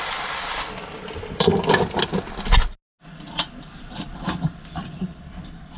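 Hermit crabs in their shells sizzling in a wok over a wood fire, then clattering and knocking loudly as they are stirred. After a sudden cut, scattered light clicks and knocks.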